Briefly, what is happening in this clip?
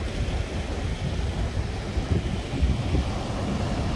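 Ocean surf breaking and washing against rocky sea cliffs, with wind buffeting the microphone as a steady low rumble.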